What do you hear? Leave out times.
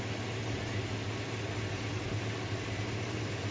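Chevy Silverado's 5.3 L LS V8 idling steadily.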